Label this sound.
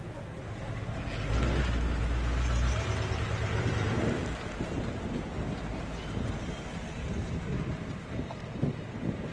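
car engine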